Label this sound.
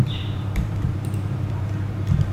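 computer mouse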